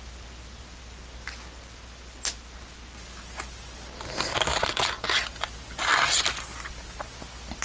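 A pen handled close to the microphone: one sharp click about two seconds in, then two short bursts of scratchy rustling, and a smaller click near the end.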